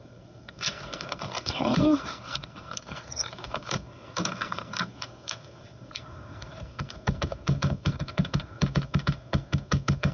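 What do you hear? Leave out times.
Clear acrylic stamps, ink cubes and a stamp positioning tool being handled on a glass craft mat.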